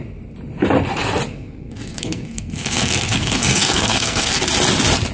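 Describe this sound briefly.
Clear plastic bag crinkling and rustling as a power adapter is handled and pulled out of it. A few short rustles come first.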